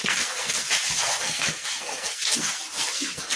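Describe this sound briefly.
Wading footsteps splashing and sloshing through shallow water on a mine tunnel floor, an irregular run of splashes that goes on throughout.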